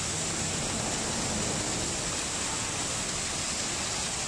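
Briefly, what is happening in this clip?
Small waterfall cascading down a rock face and spilling over a concrete weir into a pool: a steady rush of falling water.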